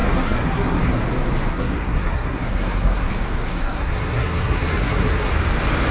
walking on the Road, Traffic Sound, Motorcycle Sound, Pedestrians, Binaural recordings, Zoom H4n+ Soundman OKM II
Taipei City, Taiwan, 10 February 2014, 15:10